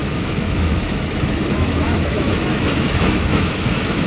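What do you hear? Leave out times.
Shalimar Express passenger train running along the track, heard aboard a coach: continuous rumble of wheels and coach.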